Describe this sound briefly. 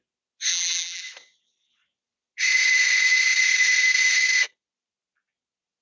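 Handmade, still-unfired clay whistle being test-blown while its edge and airway are shaped: a short breathy puff.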